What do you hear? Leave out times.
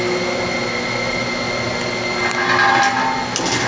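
Kemper single-speed spiral mixer running empty: a motor hum with a steady whine as the spiral hook and stainless steel bowl turn, swelling louder now and then.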